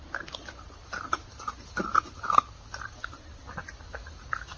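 Ten-week-old miniature dachshund puppy chewing a crisp cream-filled sandwich cookie: faint, irregular small crunches and clicks.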